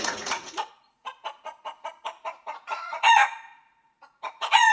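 Chicken clucking: a run of quick short clucks, about four a second, broken twice by a louder drawn-out squawk. Applause and voices fade out during the first second.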